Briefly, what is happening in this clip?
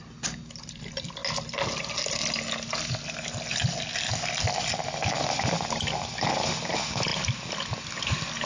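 Mexican Coca-Cola poured from glass bottles into glasses of ice, the soda splashing and fizzing with a dense crackle over the ice.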